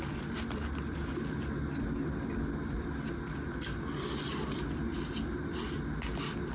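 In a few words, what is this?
eating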